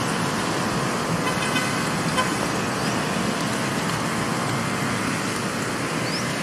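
Steady outdoor background hiss, with a brief faint horn-like tone about two seconds in and a couple of short, faint rising chirps.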